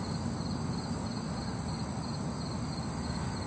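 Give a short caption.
Steady high-pitched chorus of night insects.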